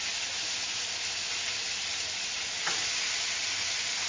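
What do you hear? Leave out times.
Lamb chops searing fat side down in a pan on high heat: a steady sizzle.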